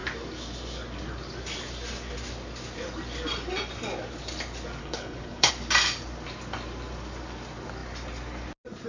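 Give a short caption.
Plates and cutlery clinking and clattering as food is dished onto a plate.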